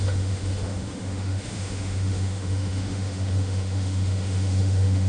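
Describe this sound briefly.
Fried rice sizzling as it is stir-fried in a wok, with short scrapes and knocks of the spatula against the pan.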